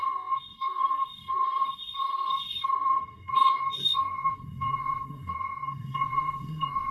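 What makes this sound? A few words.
crossing alarm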